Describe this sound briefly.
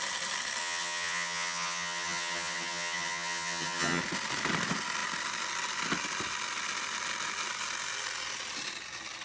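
Toy miter saw on a children's workbench running with a steady mechanical whir as its handle is held down.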